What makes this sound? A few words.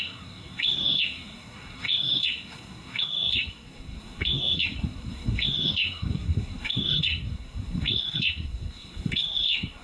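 songbird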